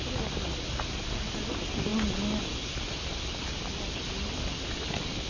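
Steady rustling ambience of a bamboo grove, with faint distant voices briefly about one and a half seconds in.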